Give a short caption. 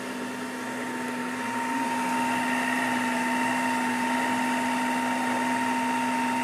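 Multi-Chef food processor motor running steadily at speed 4, whipping three eggs in its bowl.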